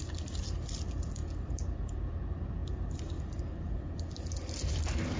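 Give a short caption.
Handling noise from cotton-gloved hands turning a wristwatch on a metal bracelet: scattered small clicks and rustles.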